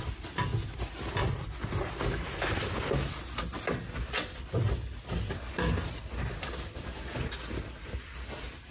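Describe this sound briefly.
Kitchen cleaning: a paper towel rubbing and wiping over a countertop, with scattered knocks and clatter of items being picked up and set down.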